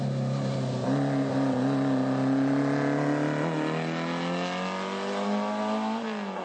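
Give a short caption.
A small racing saloon's engine at full throttle on a hill-climb course. It builds up as the car approaches, and the note climbs and drops sharply at several gear changes.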